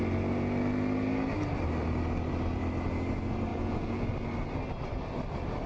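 Honda Dax125's 124 cc air-cooled single-cylinder four-stroke engine running under way, fitted with an SP Takegawa Hyper ignition coil and a new NGK MotoDX spark plug, with wind noise on the helmet microphone. The engine note rises a little, then breaks and drops about a second in, and carries on steadily.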